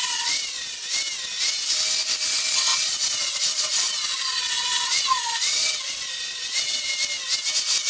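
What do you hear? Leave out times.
Plasma cutter cutting 1/8-inch steel plate: a steady hiss with a wavering high whine, strongest in two long stretches with a quieter spell between.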